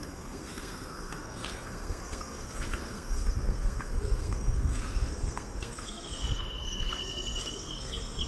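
Insects shrilling steadily in summer forest, with a thin, steady high note joining about six and a half seconds in and breaking up near the end.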